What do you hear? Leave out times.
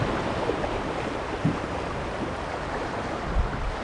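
Shallow seawater splashing around a wader's legs and a kayak hull as the kayak is hauled through the shallows, over the steady wash of small surf. Wind buffets the microphone.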